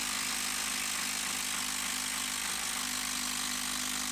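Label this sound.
impact driver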